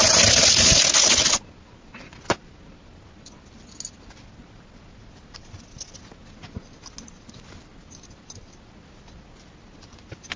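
Harsh scraping of a hand tool against an aluminium tube held in a vise for about a second and a half, then cuts off. After that, quiet small clicks and taps of metal parts being handled, with one sharper click about two seconds in.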